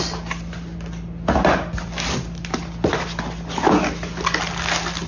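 A small cardboard box being handled and opened by hand: a few light knocks and scrapes of cardboard, over a low steady hum.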